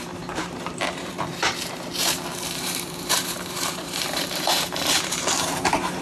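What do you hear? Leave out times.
Cardboard collector box being handled and opened.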